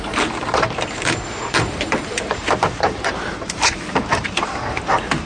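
Irregular clicking, rattling and rustling of corrugated plastic conduit over transmission cooler lines as it is pulled and tucked into place against the plastic radiator support and shroud.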